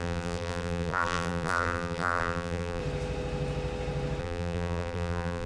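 Steady mechanical hum with a regular low pulsing, and three short higher sounds in quick succession about one and a half seconds in.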